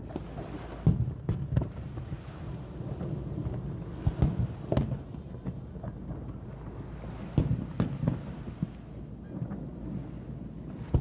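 Fireworks shells bursting: about half a dozen deep booms at uneven intervals, a pair close together around the middle and another near the end, over a continuous low rumble.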